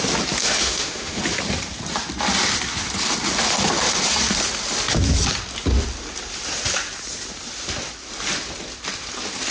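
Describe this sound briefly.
Cardboard box and styrofoam packing scraping and rustling as exercise-bike parts are worked out of a snug box.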